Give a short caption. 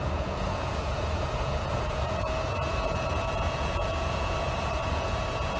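Thermoelectric chiller running under its repaired controller: a steady whirring hum with a few steady whining tones.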